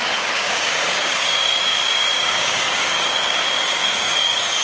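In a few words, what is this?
jet engine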